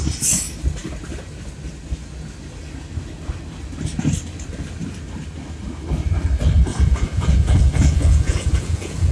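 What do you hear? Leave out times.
Freight cars of a CN freight train rolling past close by, wheels rumbling and clattering steadily over the rails.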